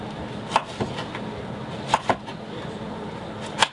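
Kitchen knife chopping zucchini on a cutting board: five sharp knocks at uneven spacing, some single and one close pair.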